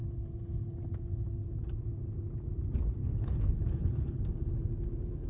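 Car driving on a road, heard from inside the cabin: a steady low rumble of engine and tyres with a steady hum, and a few faint clicks.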